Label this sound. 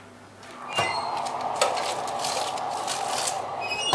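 oven door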